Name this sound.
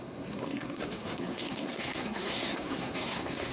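bark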